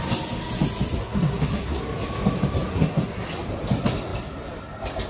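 Vienna U-Bahn train moving past the platform: a loud steady rush with repeated wheel knocks over the rails. A faint whine rises slowly in pitch over the first few seconds.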